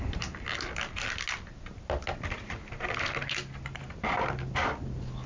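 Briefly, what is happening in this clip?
Thin clear plastic blister tray being handled and flexed while a small figure is pried out of it: irregular crinkles, crackles and clicks of plastic.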